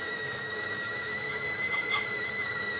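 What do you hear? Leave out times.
Stovetop whistling kettle whistling at the boil: one steady, unbroken high whistle that holds its pitch with only a slight waver, the sign that the water has come to the boil.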